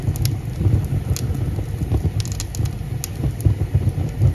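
Wood fire burning in a masonry baking oven: irregular sharp crackles and pops from the split logs and an oil-soaked egg-carton fire starter, over a steady low rumble of flame.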